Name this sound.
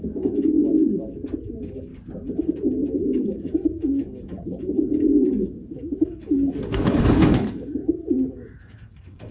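pigeon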